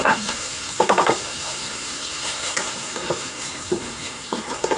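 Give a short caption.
Spatula scraping and clattering against a nonstick frying pan as sliced bitter gourd is stirred, under a low, steady sizzle.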